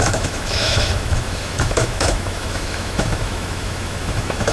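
Typing on a computer keyboard: scattered, irregular keystrokes with short pauses between them.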